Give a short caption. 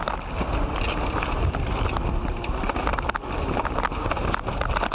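Kona Stinky full-suspension mountain bike ridden fast down a rooty dirt forest trail: the tyres rumble over the ground while the bike and chain clatter and rattle continually over the bumps, with wind buffeting the microphone.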